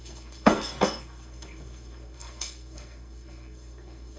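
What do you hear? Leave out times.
A metal spoon clinking against a ceramic bowl and the bowl set down on a countertop: a handful of sharp clinks and knocks.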